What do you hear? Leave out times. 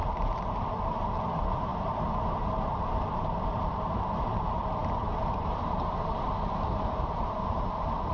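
Steady wind rush on the microphone with road and tyre noise from a road bike riding at about 25 mph, unchanging throughout.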